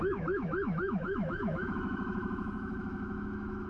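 Emergency vehicle siren in a fast yelp, two tones sweeping up and down about five times a second. About two seconds in the sweeps stop and the tones hold steady.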